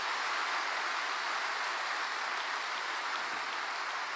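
Audience applauding, a steady even wash of clapping that eases off slightly near the end.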